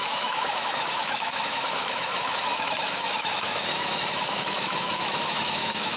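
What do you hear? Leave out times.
Electric drive motor and gearbox of a battery-powered ride-on toy kart whirring steadily as it drives along, with scattered crunches and clicks from gravel.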